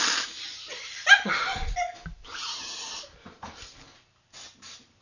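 A man inhaling hard through his nose into his cupped hands, a long noisy sniff lasting about a second, then a burst of laughter around one and a half seconds in, a short hiss about two and a half seconds in, and a few short sniffs near the end.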